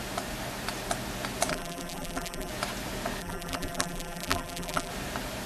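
Irregular light clicks and taps of a pen stylus on a writing tablet as words are handwritten, over a steady low electrical hum.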